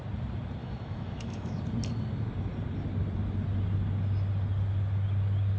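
Sharp metallic clicks of a .177 pellet striking a hanging steel target plate about one and a half seconds in, the last one ringing briefly. A steady low rumble runs underneath and slowly grows louder.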